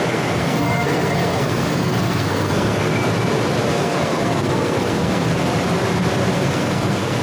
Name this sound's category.
Soundscapes > Indoors